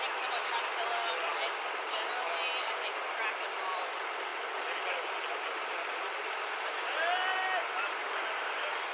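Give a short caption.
Indistinct, distant voices of several people talking over a steady street background hiss, heard through a body-worn camera microphone.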